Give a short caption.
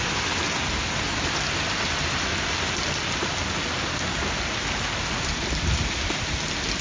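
Steady rain falling during a thunderstorm.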